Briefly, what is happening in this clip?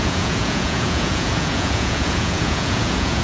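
Partly frozen waterfall pouring into an open pool: a steady, even rush of water that does not change.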